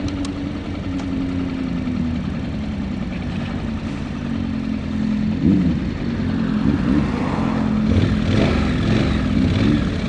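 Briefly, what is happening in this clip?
Motorcycle engine and wind noise heard from the riding bike.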